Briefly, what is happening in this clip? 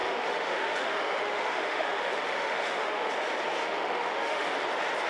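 Freight train wagons rolling past close by at speed: a loud, continuous rush of wheels on rail with clickety-clack.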